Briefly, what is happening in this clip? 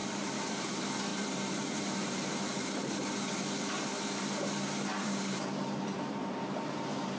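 Water rushing into a coin-laundry washing machine over a steady hum of running machines.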